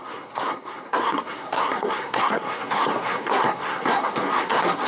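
Chef's knife slicing a halved leek into thin half-moon slices on a bamboo cutting board: a steady run of crisp cuts, each ending in a tap of the blade on the wood, about three a second.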